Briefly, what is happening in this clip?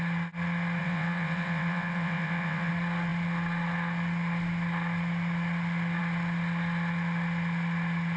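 Remote-control airplane's motor and propeller heard from its onboard camera.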